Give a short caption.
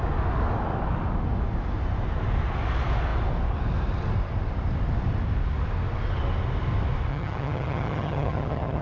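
Tractor engine running steadily while driving along a road: a continuous low rumble mixed with road and traffic noise.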